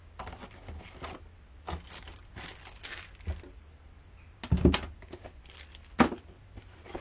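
Cardboard box and packaging rustling and crinkling as a hydraulic disc brake and its hose are packed back into the box, with two sharp knocks about four and a half and six seconds in.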